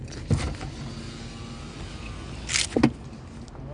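Steady low rumble of a car heard from inside the cabin while driving, with a light knock about half a second in and a brief rustle and knock around three seconds in.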